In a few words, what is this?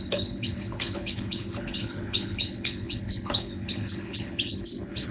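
chick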